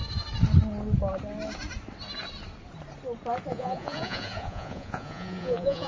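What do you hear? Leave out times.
Goats and sheep bleating repeatedly, about six or seven calls that waver in pitch.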